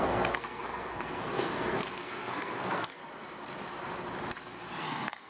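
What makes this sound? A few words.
ice skates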